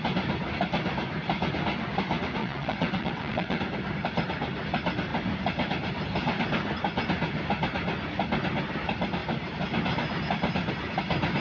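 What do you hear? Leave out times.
A rake of BCNHL covered freight wagons rolling past, with a steady, rapid clatter of wheels over the rail joints.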